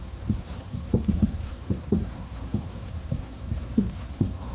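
Marker pen writing on a whiteboard: faint, short strokes and taps of the tip, a dozen or so spread unevenly.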